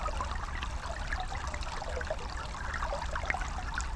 small streamlet near river Sventoji. recorded with a pair of omni mics and hydrophone